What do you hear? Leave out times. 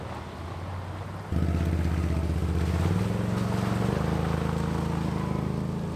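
Off-road vehicle engines, a 4WD and quad bikes, running under load as they drive through a muddy boghole track.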